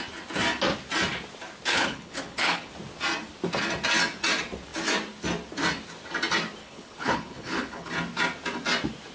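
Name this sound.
footsteps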